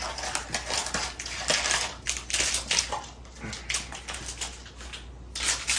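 Small vinyl toy figures being picked up and set down one after another on a cloth-covered table, a run of light, irregular taps and clicks.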